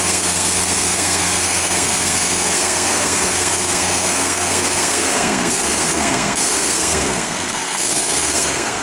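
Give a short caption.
A one-third-scale 1913 80 hp Le Rhône rotary engine, running on gasoline and castor oil, catches as soon as its propeller is swung by hand and runs steadily at full throttle.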